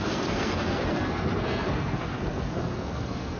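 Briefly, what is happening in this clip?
Tornado wind noise: a continuous heavy rumble with a rushing hiss.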